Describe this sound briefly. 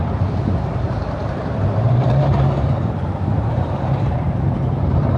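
Cars and pickup trucks driving past close by, engine hum and tyre noise swelling and fading as they pass.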